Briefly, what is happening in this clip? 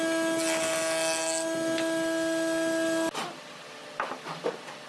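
Jointer running with a steady whine while a wooden block is fed by hand over its cutterhead, the cuts coming as repeated hissing rasps.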